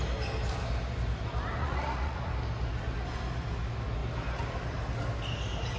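Badminton doubles play on an indoor court: a racket hitting the shuttlecock near the start, then players' voices and a short high squeak near the end, over a steady low hum.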